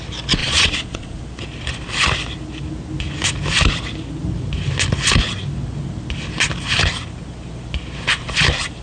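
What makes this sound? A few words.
trading cards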